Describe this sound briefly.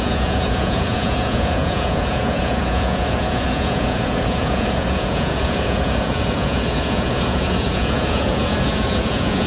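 Fendt Ideal 9 combine harvester running steadily under load as it picks up swathed barley with its pickup header and feeds it through the header auger. A loud, even machine noise with a few steady hum tones under it.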